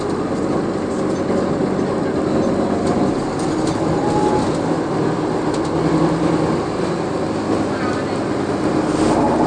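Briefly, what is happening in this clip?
Inside the cabin of a 2014 NovaBus LFS hybrid bus with a Cummins ISL9 diesel and Allison EP 40 hybrid drive.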